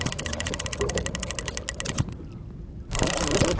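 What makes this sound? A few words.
fishing reel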